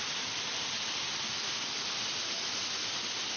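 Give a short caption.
Waterfall pouring down a rock face close by: a steady, even rush of falling water, strongest in its high hiss.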